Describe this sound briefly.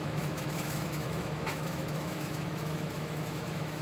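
Steady street traffic noise under a constant low hum, with scattered light clicks as paper is handled at the counter.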